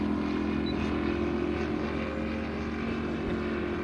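Moki radial engine of a giant-scale RC P-47 Thunderbolt model running steadily at an even pitch, growing a little fainter toward the end.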